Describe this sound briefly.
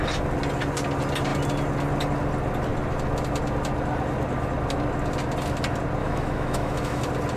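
Fishing boat's engine and hydraulic line hauler running with a steady hum while longline gear is hauled aboard. Scattered clicks and knocks of gear sit on top.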